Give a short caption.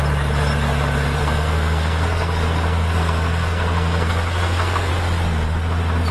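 Komatsu D51PX bulldozer's diesel engine running loud and steady.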